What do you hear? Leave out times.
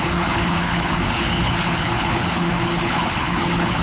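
A train standing at a station platform, giving a steady low hum over a constant rushing noise from its running equipment.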